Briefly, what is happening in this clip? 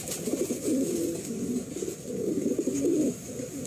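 Pomeranian Pouter pigeons cooing, with repeated low, rolling coos overlapping one another.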